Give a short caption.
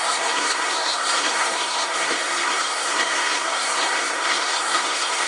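Electric hand planer cutting a maple cue shaft blank: the motor starts at once and runs steadily, with the rasp of a light cut.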